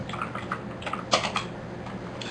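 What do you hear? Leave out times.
Computer keyboard typing: a run of key clicks.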